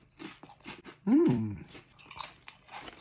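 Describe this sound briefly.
Crisp wavy garlic-baguette Sun Chips being bitten and chewed close to the microphone: a series of irregular sharp crunches.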